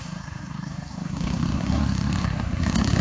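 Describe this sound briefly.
KT196 go-kart's 196 cc single-cylinder four-stroke engine running under hard throttle as the kart ploughs through mud and water, with splashing.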